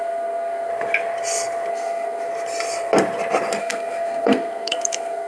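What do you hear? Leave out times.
Hands handling a metal drink can and other small objects on a desk: scattered knocks and clinks with two brief rustling bursts, over a faint steady hum.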